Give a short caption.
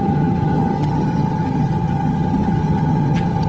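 DJI Phantom 2 quadcopter's motors and propellers running with a steady, unchanging whine, recorded by the GoPro camera on board, over a dense low rumble of prop wash and wind on the microphone.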